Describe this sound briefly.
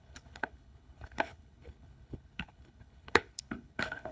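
Small hard plastic pieces being handled.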